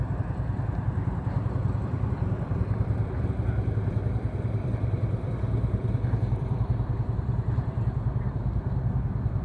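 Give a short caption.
Steady low engine drone from a vehicle moving slowly.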